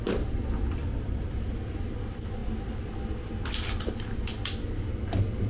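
Steady low hum of the running air handler's blower, with a few sharp handling clicks early on and a brief rustle and clatter of clicks about four seconds in as tools are handled at the cabinet.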